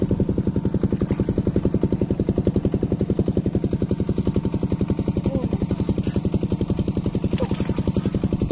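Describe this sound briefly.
A small engine running steadily at an even speed, its firing an unchanging rapid pulse.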